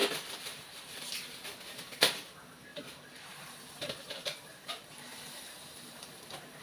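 Batter-coated shrimp frying in a pan of hot oil: a quiet sizzle with a few sharp clicks and taps, the loudest about half a second and two seconds in, then smaller ones a little later.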